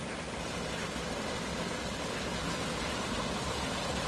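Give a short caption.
Spring water pouring from mossy rocks in a small cascade into a pool: a steady rush of falling water.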